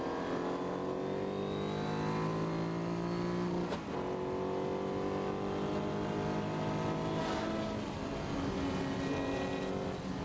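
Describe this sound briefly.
Onboard sound of a McLaren M10B Formula 5000 car's 5-litre V8 at racing speed: the engine note repeatedly climbs in pitch under acceleration, breaks at gear changes, and falls away when it slows for corners.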